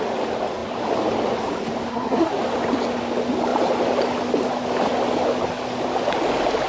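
Freshly lit kindling fire of split wood and feather sticks crackling and hissing with many small pops as it catches. The sound cuts off suddenly about six and a half seconds in, leaving much quieter sound.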